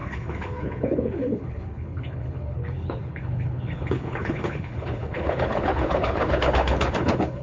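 Domestic pigeons bathing in a shallow basin of water: a coo about a second in, then a rapid run of wing-flapping splashes building up in the last few seconds.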